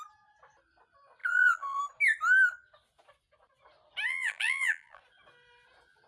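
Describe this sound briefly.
Black-throated laughingthrush singing.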